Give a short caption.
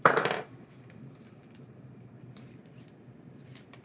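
Hands handling trading cards and their plastic sleeves and foil packaging.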